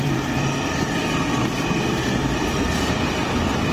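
Motorised paddle stirrer running steadily with a constant motor hum, its blade churning thick meat-and-flour filling in a large pot while the filling is cooked to a firm paste.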